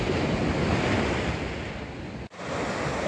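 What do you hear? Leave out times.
Small waves breaking and washing up a sandy beach, with wind on the microphone.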